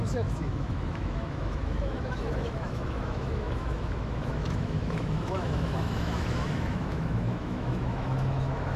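Busy city street ambience: passers-by talking over a steady rumble of road traffic, with a car going by about five and a half seconds in.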